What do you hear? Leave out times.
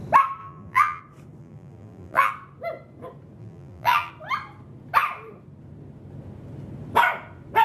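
Maltese puppy barking.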